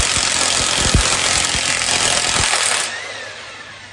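Corded electric impact wrench hammering on the flywheel gland nut of a VW Beetle 1600cc engine. It stops sharply about three seconds in and winds down with a short falling whine.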